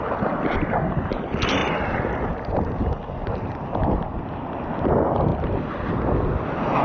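Breaking-wave whitewash churning and sloshing around a camera held at the water's surface, with wind buffeting the microphone in uneven surges. Near the end a loud splash of spray hits the camera.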